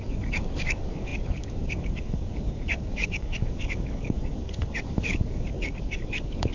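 Small birds chirping: short, sharp calls repeat irregularly, at times several a second, over a low steady rumble of outdoor wind noise.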